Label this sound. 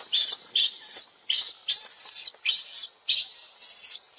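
animal call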